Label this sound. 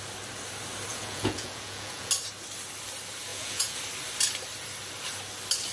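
stir-frying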